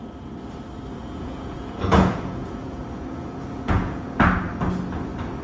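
Three sharp knocks over a steady background hum: one about two seconds in and two close together near four seconds, followed by a few lighter clicks.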